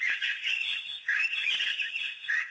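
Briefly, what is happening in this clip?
African wild dogs twittering.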